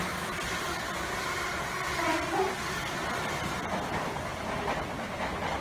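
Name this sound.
train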